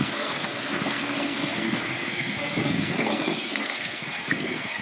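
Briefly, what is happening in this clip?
Water from a garden hose pouring steadily and splashing into a shallow pool of water in an old enamelled bathtub as the tub is rinsed out.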